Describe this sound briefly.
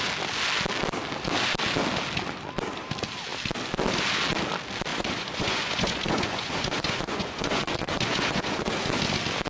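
Consumer fireworks finale.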